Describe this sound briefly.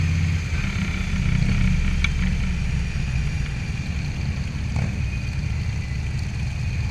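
Motorcycle engine running at low town speed, heard from the rider's seat. Its note rises and falls a few times as the bike speeds up and eases off.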